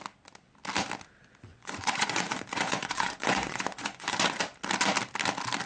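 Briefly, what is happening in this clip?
Plastic 3x3 Rubik's cube being turned fast by hand.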